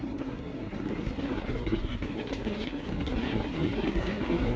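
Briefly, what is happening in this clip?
Wind buffeting the microphone over the rumble of mountain-bike tyres rolling on a gravel track, with a steady low hum and a few brief clatters from bumps.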